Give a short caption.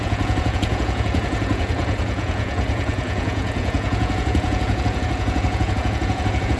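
Woodland Mills portable bandsaw mill's engine idling steadily.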